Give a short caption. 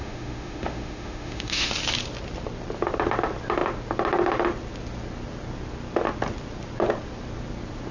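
The clear plastic dust cup of a Bissell bagless upright vacuum is handled, emptied and refitted.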